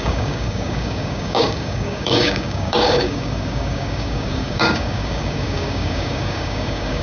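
Metal ladle stirring soup in a wok, knocking against the pan four times with short ringing clinks.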